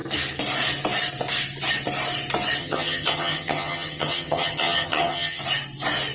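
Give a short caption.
Dry vermicelli being stirred and scraped around a non-stick kadai with a wooden spatula as it roasts in a little ghee.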